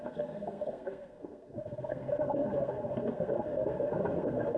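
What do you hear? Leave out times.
Underwater sound in a swimming pool.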